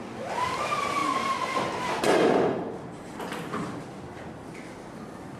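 A squeak lasting over a second, slightly falling in pitch, ends in a sharp knock, the loudest sound. A lighter knock follows about a second later.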